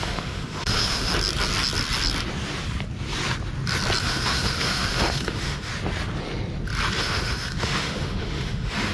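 Fly reel's click-and-pawl drag ratcheting in three stretches of a second or so, with pauses between, as line runs off or is wound on while a hooked fish is played on a bent rod. A steady low rumble of wind and water runs underneath.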